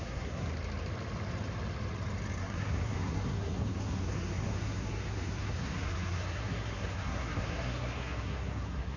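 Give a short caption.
A procession of vintage tractors, a Fordson Major and a Massey Ferguson among them, driving past one after another with engines running steadily at road speed. Each one swells as it comes close and falls in pitch as it goes by.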